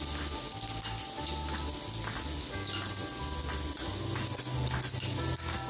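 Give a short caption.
Food sizzling as it fries in hot oil in a pan, stirred with a utensil that clicks and scrapes against the pan now and then.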